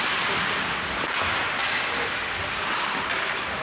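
Ice hockey play: a steady hiss of skates scraping the ice, with a few short stick and puck clacks.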